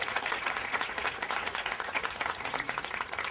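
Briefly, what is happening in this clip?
Audience applauding.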